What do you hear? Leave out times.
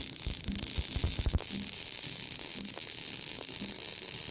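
MIG welder arc crackling and hissing as a bead is laid along a joint in a car exhaust pipe, with scattered sharp pops of spatter.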